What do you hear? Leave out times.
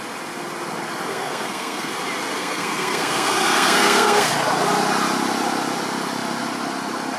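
A motor vehicle passing.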